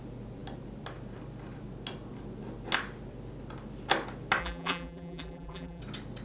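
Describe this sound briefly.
Metal clicks and taps as a spring-loaded stud anchor fitting with a steel ring is pushed into and worked along an aluminium cargo track.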